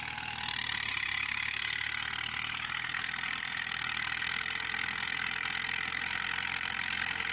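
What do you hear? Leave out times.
Al-Ghazi tractor's diesel engine running steadily while the tractor drags a rear blade through sand.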